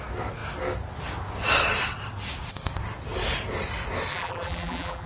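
A man breathing heavily and faintly from exertion, with one stronger breath about one and a half seconds in.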